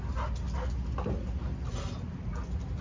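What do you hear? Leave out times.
A dog moving about on a concrete floor: scattered light clicks and a few short whines, over a steady low hum.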